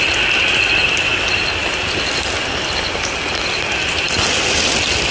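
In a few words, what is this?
night chorus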